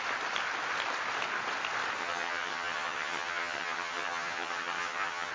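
A large seated audience applauding steadily: many hands clapping together.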